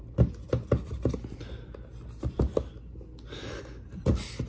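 A metal fork scraping and tapping against a small cardboard box as it slits the seal stickers. Irregular clicks throughout, with a short scratching rasp about three and a half seconds in.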